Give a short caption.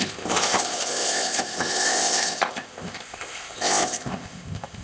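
Small Honda four-stroke outboard motor being pull-started again and again without catching: repeated short rasps and knocks as the cord is yanked and the engine turns over, never settling into a running note.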